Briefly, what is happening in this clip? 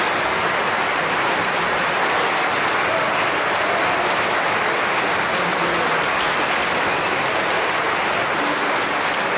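Large concert-hall audience applauding steadily.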